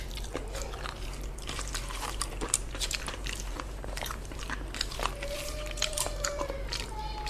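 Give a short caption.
Close-up eating sounds of rice and mutton lung curry eaten by hand: wet chewing and lip smacks with many sharp mouth clicks.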